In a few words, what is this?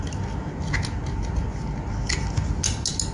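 computer mouse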